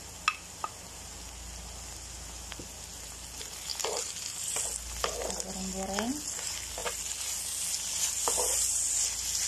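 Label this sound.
frying pan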